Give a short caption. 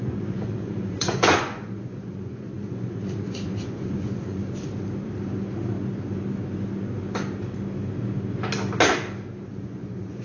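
Steady low hum with three short knocks and clatters of a heavy glass vase and florist's tools being handled on a stone countertop.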